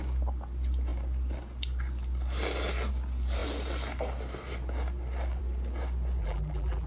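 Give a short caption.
Teeth biting and crunching into a block of frozen milk ice.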